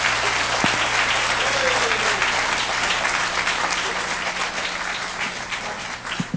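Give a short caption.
A large audience applauding.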